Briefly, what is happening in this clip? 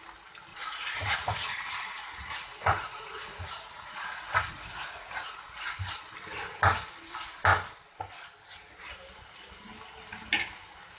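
Onion-tomato masala being fried down in oil in a metal frying pan: a soft sizzle while it is stirred, with sharp clicks and scrapes of the utensil against the pan.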